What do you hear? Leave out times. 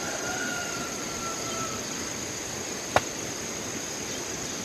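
Steady high-pitched insect drone.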